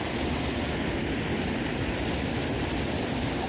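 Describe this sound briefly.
Steady rushing of running water, an even noise without break.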